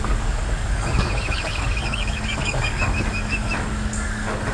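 Young mute swans (cygnets) calling in runs of fast, wavering high-pitched peeps, strongest from about a second in for a couple of seconds, with a few scattered notes later.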